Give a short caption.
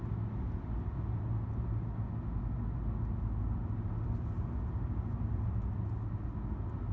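Steady low rumble of a car driving at highway speed, heard from inside the cabin: engine and tyre road noise.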